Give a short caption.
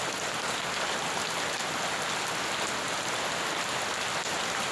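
Steady rain falling onto wet, puddled dirt ground: a dense even hiss of splashing drops, dotted with sharper single drop hits.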